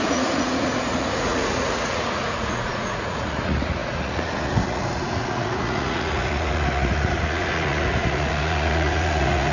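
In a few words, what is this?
road traffic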